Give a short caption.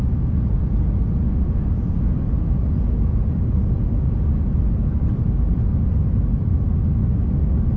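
Airbus A319 cabin noise heard from a window seat: a steady, even rumble of the engines and rushing air during the low descent on approach.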